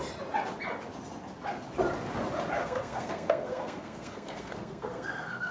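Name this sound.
parakeet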